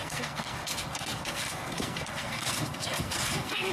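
Bare feet bouncing on a trampoline mat: an irregular run of soft thumps and rustles, with one sharper knock about two seconds in.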